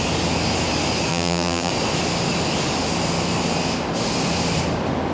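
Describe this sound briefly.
Air spray gun hissing as it sprays paint, with a steady low hum beneath.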